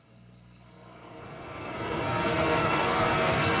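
A steady mechanical drone with a hiss over it, fading in from near silence over the first two seconds and then holding steady.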